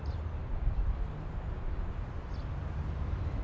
ул. 50-летия ВЛКСМ, Челябинск, Челябинская обл., Россия - Morning, traffic, cars, tram, flying plane
Recorded at one of the major intersections of the Chelyabinsk microdistrict. Morning of the working day.
Zoom F1 + XYH6